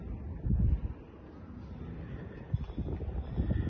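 Low, uneven rumble of wind buffeting the microphone, with a few soft thumps about a second in and again near the end.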